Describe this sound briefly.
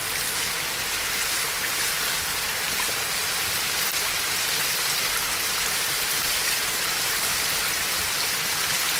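A faint, steady rush of water.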